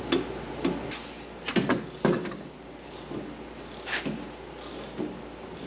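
Irregular knocks, clicks and clanks of hand work on a car's front wheel and suspension, with a cluster of sharper knocks about one and a half seconds in and fainter scattered ones after.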